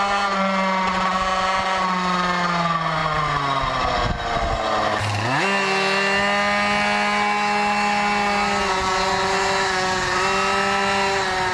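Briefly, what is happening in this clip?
Motorcycle engine heard from a camera mounted on the bike.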